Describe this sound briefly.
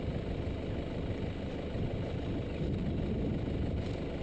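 Nissan Navara D22 4WD's engine running steadily at low revs, close to idle.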